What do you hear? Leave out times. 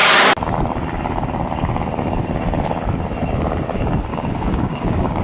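F-35C jet engine noise. A jet flying low overhead grows loud.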